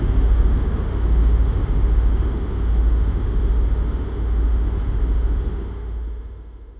One of a series I recorded for use in videao soundtacks.